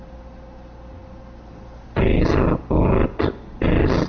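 Harsh growls in four or five loud bursts, the first about halfway through, breaking in over a faint steady hum.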